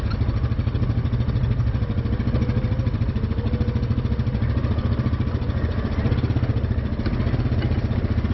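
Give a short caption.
ATV engine running steadily at low, even revs while the machine crawls down a rocky trail.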